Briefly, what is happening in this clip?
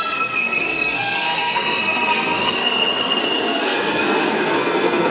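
New York City Subway R160A train pulling out of the station, its steel wheels squealing in several steady high tones that come and go over the constant rumble of wheels on the rails.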